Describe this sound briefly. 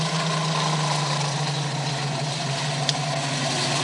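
Speedboat's outboard motors running at speed as the boat passes.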